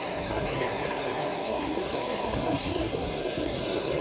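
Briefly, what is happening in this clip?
Steady turbine noise from a parked business jet, an even rush with a thin constant whine, over an irregular low rumble.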